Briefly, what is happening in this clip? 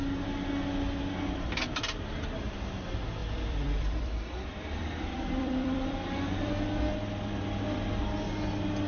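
Caterpillar 120K motor grader's diesel engine running while the machine grades, heard from inside the cab.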